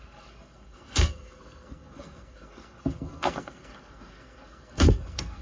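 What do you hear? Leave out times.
Closet doors being pushed shut.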